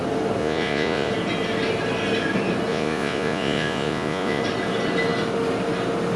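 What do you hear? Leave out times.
Bombardier T1 subway car running at speed, heard from inside the car: a continuous rumble of wheels on rail.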